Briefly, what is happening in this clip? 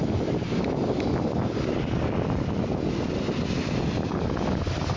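Boeing 787-9 Dreamliner's jet engines running at low power as it taxis, a steady loud rumble with a hiss. Wind buffets the microphone throughout.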